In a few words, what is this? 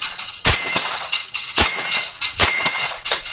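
gunshot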